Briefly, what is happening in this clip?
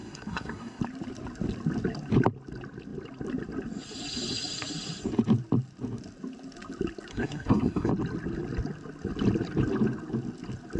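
Scuba diver's breathing heard underwater through the regulator.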